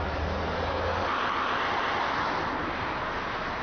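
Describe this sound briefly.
Steady highway traffic noise, with vehicles swelling and fading several times as they pass close by.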